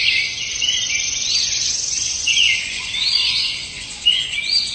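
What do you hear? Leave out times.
A few thin, high single notes.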